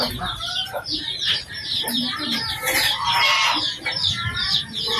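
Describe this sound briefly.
Birds calling: a dense, continuous run of quick, high, falling chirps.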